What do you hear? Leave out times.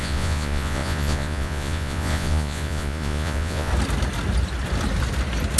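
Vehicle engine and road rumble heard inside the cabin while driving on a rough dirt road.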